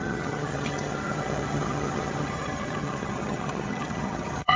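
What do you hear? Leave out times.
Steady distant traffic noise with a faint passing vehicle whose pitch falls slowly.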